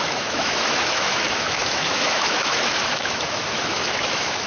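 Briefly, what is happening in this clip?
Small waves lapping over the stones of a pebbly lakeshore in shallow water.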